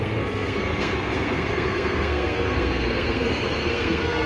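Incheon Subway Line 1 electric train rolling into the station and braking, a steady rumble with a faint high whine over it.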